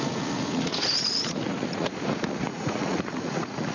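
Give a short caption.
Wind buffeting the microphone and road noise while travelling fast along a highway, a vehicle's engine running under the rush.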